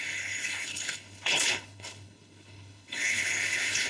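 Kitchen sink tap running as hands are rinsed under it, shut off about a second in. A sudden loud sharp noise follows about one and a half seconds in. The tap runs again for about a second and stops near the end.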